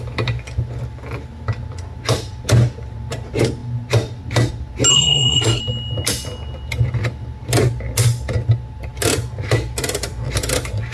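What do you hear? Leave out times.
Clicking and ratcheting of a 1919 Oliver No. 9 typewriter's carriage and roller, moved by hand in irregular clicks while a pen clamped in its line-drawing ring traces lines on the paper.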